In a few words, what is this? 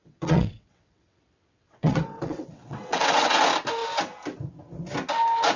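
embroidery machine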